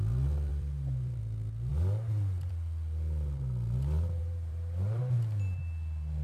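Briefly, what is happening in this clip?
2024 Subaru WRX's turbocharged flat-four idling and being blipped, heard from the tailpipes. It is first on the stock exhaust, with three quick revs. After a brief cut it idles on the newly fitted Invidia N1 cat-back exhaust and is revved several times in a row.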